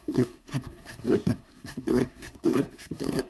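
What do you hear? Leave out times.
SOG Flashback Mini folding knife's AUS-8 stainless blade shaving curls off a stick of dry wood to make a feather stick.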